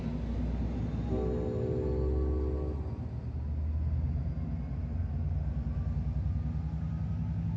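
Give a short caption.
Diesel passenger train running past at a station, its engine rumbling.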